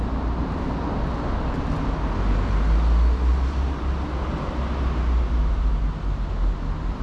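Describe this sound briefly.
City street traffic.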